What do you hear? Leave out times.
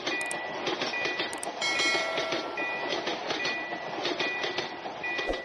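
Railroad crossing warning bell ringing in a steady repeating rhythm while a train clatters and rumbles across the crossing.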